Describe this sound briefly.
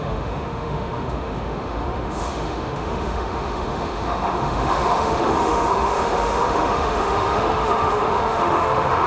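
Rotterdam metro train accelerating away from a station, heard from inside the carriage. Its electric drive whines in rising glides as it gathers speed, and the wheel and running noise grows louder.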